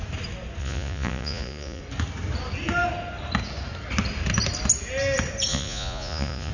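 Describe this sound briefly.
Basketball bouncing on a hardwood gym floor during play, scattered knocks, with players' and onlookers' voices echoing around the large gym.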